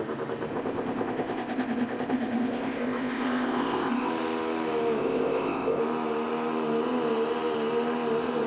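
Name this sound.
diesel truck engine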